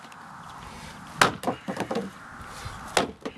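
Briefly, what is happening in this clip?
Underhand chop.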